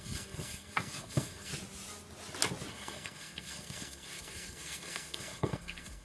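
Hands rubbing a dry spice and salt rub into raw pork belly in a stainless steel tray: soft, irregular scratching and patting strokes, with a few sharper scrapes near the end.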